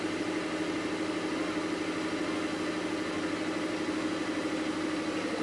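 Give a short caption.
Steady mechanical hum of a running machine or engine.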